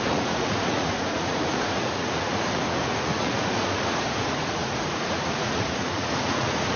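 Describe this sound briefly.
Ocean surf breaking and washing in over beach rocks, a loud, steady rush of water that swells and eases a little.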